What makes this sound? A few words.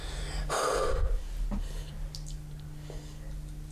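breathing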